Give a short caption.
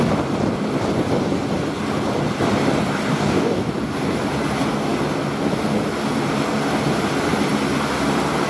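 Turboprop engines of a C-130J Super Hercules running steadily on the ground: a constant drone with a steady low propeller hum.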